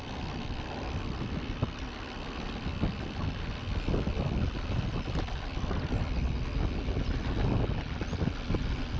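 Mountain bike rolling over a rutted dirt track: a steady rumble of tyres and wind on the microphone, with frequent short knocks and rattles as the bike goes over bumps.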